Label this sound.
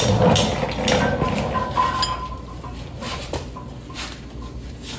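clatter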